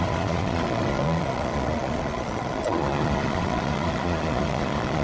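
Enco 19-1/2" x 78" engine lathe with its 7-1/2 horsepower motor running, a steady mechanical hum, with a single sharp clunk about three seconds in.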